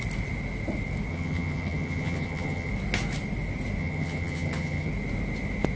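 A steady, unbroken high-pitched insect trill over a low background rumble, with a few faint clicks and taps.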